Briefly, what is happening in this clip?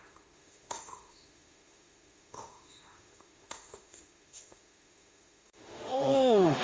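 Tennis ball being struck back and forth in a rally.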